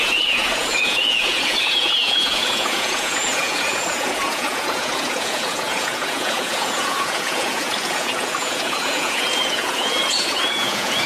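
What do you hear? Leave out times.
Birds chirping and calling over a steady rushing background noise.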